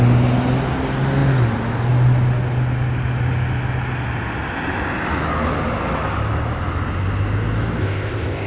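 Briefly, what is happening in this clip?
Road traffic at a busy junction.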